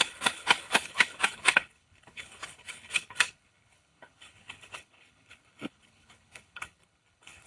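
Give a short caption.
Machete blade shaving and scraping down a bamboo stave in fast runs of short strokes, with brief pauses between runs.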